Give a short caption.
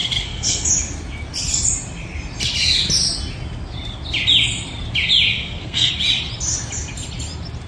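Small songbirds chirping and singing in the trees, many quick high notes and short trills overlapping and repeating.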